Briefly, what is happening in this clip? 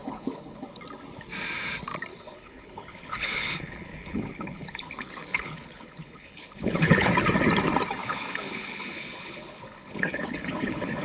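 Scuba diver breathing through a regulator underwater.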